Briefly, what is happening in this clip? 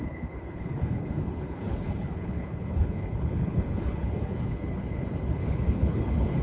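SOB Stadler Traverso electric multiple unit rolling slowly past along the platform, a steady rumble of wheels on rail.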